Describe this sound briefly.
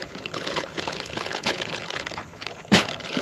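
Plastic liner bag of a Bisquick box crinkling and rustling as the dry baking mix is poured from it into a measuring cup.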